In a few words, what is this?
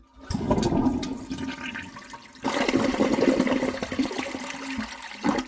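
water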